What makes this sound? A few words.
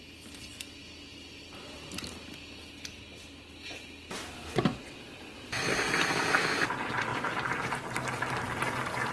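knife chopping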